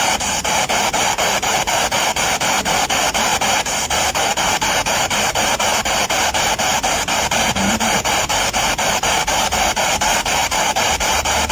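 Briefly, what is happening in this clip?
Spirit box sweeping rapidly through radio stations: a steady, rapidly chopped static hiss, with a few brief snatches of sound breaking through.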